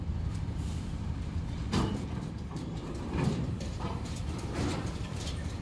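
Heavy bus diesel engine running steadily, with three short louder rushes of sound about one and a half, three and four and a half seconds in.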